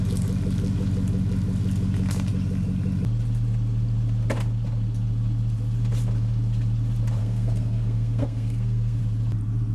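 Truck engine running steadily with a loud low hum that changes pitch about three seconds in, with occasional light knocks and rattles.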